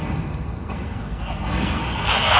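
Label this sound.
walkie-talkie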